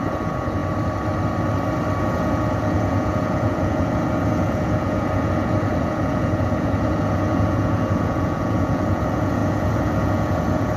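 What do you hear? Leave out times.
Diesel engine of a Putzmeister 42 m truck-mounted concrete pump running steadily, driving its hydraulic pump, with a steady whine over the engine hum. The hydraulics are moving the boom, exercising the freshly repaired boom cylinders no. 1 and 4.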